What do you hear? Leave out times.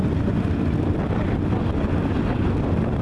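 Engines of a field of IMCA hobby stock race cars, many V8s running together as one steady, loud engine sound.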